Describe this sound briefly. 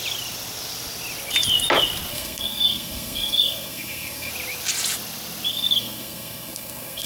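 A bird singing nearby: short repeated whistled notes and slurs.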